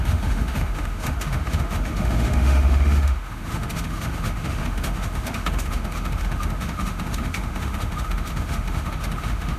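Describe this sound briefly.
Twin outboard motors on a small speed boat idling steadily, a low running hum.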